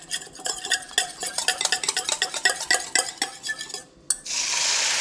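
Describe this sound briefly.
Food frying quietly in a nonstick pan, with a spatula knocking against the pan now and then.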